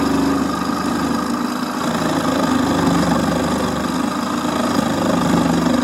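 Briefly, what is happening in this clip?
Proxxon electric scroll saw running at its lowest stroke rate, its blade cutting through a wooden board with a steady, even machine hum.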